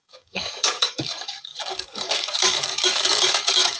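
Sheet-metal charcoal jiko with a clay liner clattering and clanking as it is handled, tipped and set down on the ground, with sharp knocks and rattles that come thickest in the second half.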